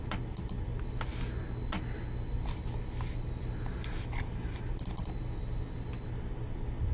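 Sparse clicks of computer keyboard keys, with a pair about half a second in and a quick run of four about four and a half seconds in, over a steady low hum and a faint high whine.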